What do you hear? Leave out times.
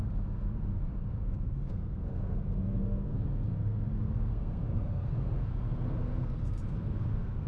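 BMW E46 325Ci's straight-six engine and exhaust heard from inside the cabin while driving. It rises in pitch several times as the car accelerates, over a steady road rumble. The exhaust headers are freshly welded and no longer leaking.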